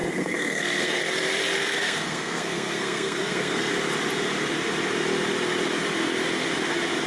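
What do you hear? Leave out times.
Steady outdoor background noise with a motor-like hum, like distant motor traffic.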